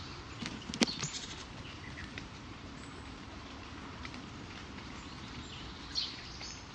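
Steady outdoor background hiss; about half a second in, a cluster of sharp knocks and scuffles from a magpie at the feeding dishes as it leaves, and a short high bird chirp near the end.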